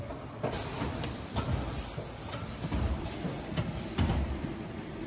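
A cup filling and sealing machine on a dairy packaging line running, a steady mechanical clatter with repeated knocks and clicks at uneven intervals of roughly half a second to a second.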